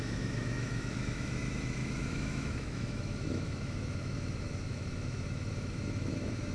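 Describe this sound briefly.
Royal Enfield Super Meteor 650's parallel-twin engine running steadily at cruising speed, heard from the rider's seat.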